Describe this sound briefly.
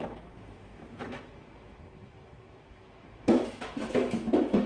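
Plastic casing panels of an air-conditioning unit clicking and knocking as they are pulled off and handled.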